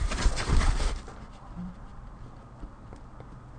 Cardboard Box Opening
Several recordings of a cardboard box being opened at various speeds and urgency levels. Recorded on Blue Snowball for The Super Legit Podcast.
sliding, opening, open, foley, box, cardboard